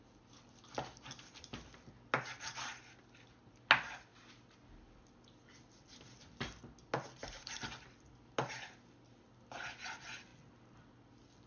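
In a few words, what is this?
knife chopping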